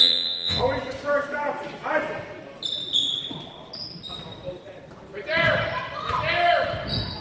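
Youth basketball game in a gym: a basketball bouncing on the hardwood court, with short high squeaks and voices shouting. All of it echoes in the large hall.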